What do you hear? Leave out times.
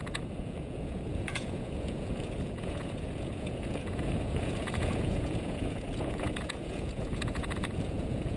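Mountain bike riding down a rocky dirt trail: a steady rumble of tyres over loose stones and wind on the microphone, with sharp knocks and rattles as the bike hits bumps.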